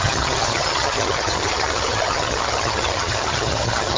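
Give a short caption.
Shallow river running and gurgling over stones, a steady rush of water.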